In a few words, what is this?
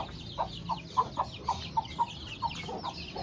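chicken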